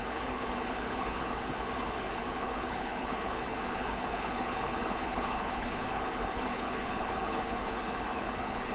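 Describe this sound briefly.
Emco Compact 5 PC lathe spindle running steadily in its high speed range, its motor on a variable-frequency drive: an even mechanical whir with several steady whining tones.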